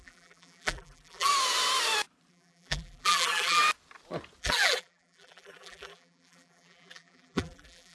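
Three short bursts of a power saw cutting wood, each with a whine that rises and falls and cuts off cleanly. Heavy wooden thuds come in between, four in all.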